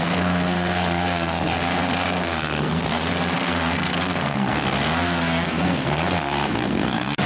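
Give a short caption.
Racing ATV engines revving, the pitch rising and falling over and over as the quads are worked through the trail.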